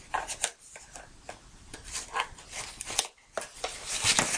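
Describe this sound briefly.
A cardboard toy box and its packaging being handled and pulled open by hand.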